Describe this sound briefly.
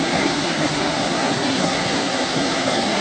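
Small creek cascade: water spilling over rock ledges into a pool, a steady, even rush and splash.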